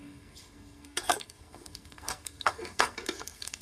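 Metal utensils clinking: a small steel spoon against a steel spice box and a steel ladle against a metal kadai. There is one sharp clink about a second in, then several lighter taps.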